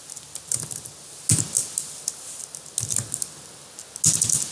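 Computer keyboard typing: scattered single keystrokes, then a quick run of keystrokes near the end.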